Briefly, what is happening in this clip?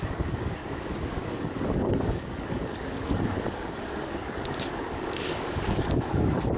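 Wind buffeting the microphone outdoors, a steady low rumble, with a few faint knocks from handling and footsteps scattered through it.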